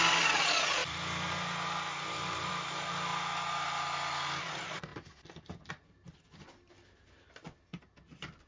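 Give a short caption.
Corded jigsaw cutting plywood.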